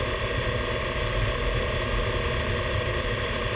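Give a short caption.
Motorcycle running steadily at cruising speed, its engine mixed with steady wind and road noise on a camera mounted by the front fender.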